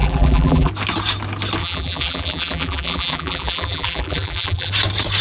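Wind buffeting the microphone briefly at the start. Then a hand pump is worked on a plastic vacuum storage bag: rapid, irregular strokes of hissing air and crinkling plastic, about three a second, over a steady low hum.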